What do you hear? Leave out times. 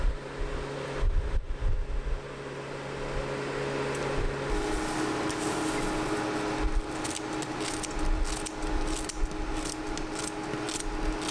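Kitchen scissors snipping the crisp edge off a fresh waffle: a long run of quick, sharp little cuts over a steady kitchen appliance hum.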